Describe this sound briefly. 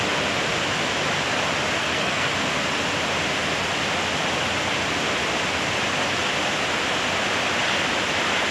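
Steady rain falling, an even hiss that swells slightly now and then.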